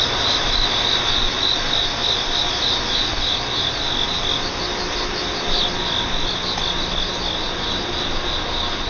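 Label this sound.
insect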